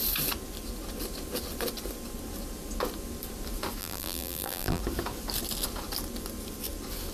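Paper crafting handling sounds: soft rustling and small scattered taps as paper pieces are pressed and glued down, with one sharper tap about five seconds in.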